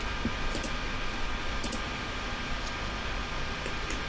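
Computer mouse clicking: a handful of sharp clicks, including two quick double clicks about a second and two seconds in, over a faint steady hum.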